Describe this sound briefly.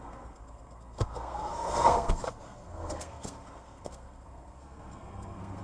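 A car's engine runs low and steady with a few sharp knocks.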